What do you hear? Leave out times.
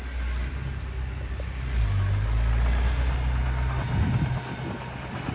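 Small crawler bulldozer's diesel engine running under load, its note rising and falling as the blade pushes soil, with a few short clanks.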